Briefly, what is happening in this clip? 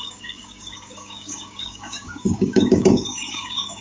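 Mostly quiet.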